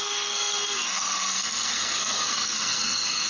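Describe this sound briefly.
Makita cordless drill spinning a 3D-printed plastic helix shaft in its printed frame, the plastic parts running dry without lubricant.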